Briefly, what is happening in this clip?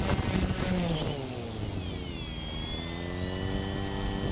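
Quadcopter drone's electric motors whining, dropping in pitch as it settles onto the roof.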